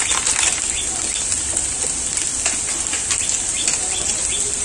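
A small plastic spice packet crinkling and rustling in the hands as garam masala powder is shaken out over the pan. The crackling is densest in the first second, then thins to scattered crinkles over a faint steady hiss.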